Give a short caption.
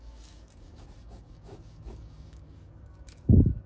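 Pencil sketching on paper with a Paper Mate Sharpwriter mechanical pencil.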